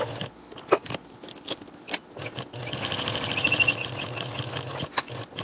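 Electric sewing machine stitching, topstitching fabric alongside a metal zipper. It runs for about a second, stops while a few clicks are heard, and runs again from about two and a half seconds in until near the end.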